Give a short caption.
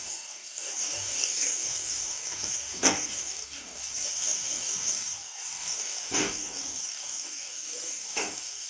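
Steady hiss in a kitchen.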